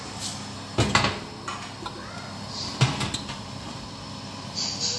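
Glass baking dish and metal oven rack clanking as a tray of skewers is slid into an oven: a few sharp knocks about a second in, and the loudest clatter about three seconds in.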